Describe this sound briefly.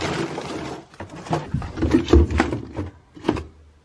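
Packaged food and plastic parts clattering and knocking in a new refrigerator's plastic drawers and door bins, with plastic bags rustling.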